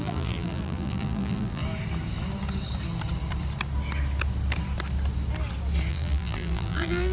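Skateboard wheels rolling on concrete: a steady low rumble with scattered light clicks.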